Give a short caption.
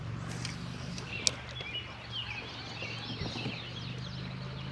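Birds singing and chirping in the background over a steady low hum.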